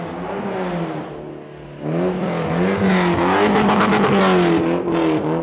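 Car engine being revved repeatedly, its pitch rising and falling with each blip and getting much louder from about one and a half seconds in. The exhaust gives no pops or bangs.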